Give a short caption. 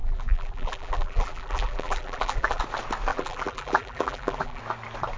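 Wind rumbling on the microphone as a bagpipe's last notes fade.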